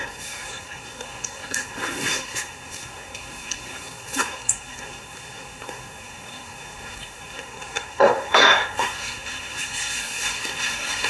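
Close-up eating sounds of a man sucking and gnawing at a boiled beef shank bone for its marrow and meat, with two sharp loud clinks of tableware a little over seven and a half seconds in.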